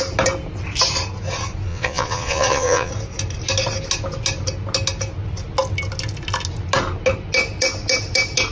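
Steel ladle clinking against a metal pot as a tadka is poured into dal and stirred in, ending in a quick run of regular clinks, about four a second.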